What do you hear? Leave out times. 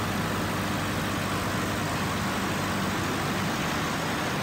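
Caterpillar diesel engines running in a ship's engine room: a loud, steady drone with a low hum underneath, filling the enclosed space.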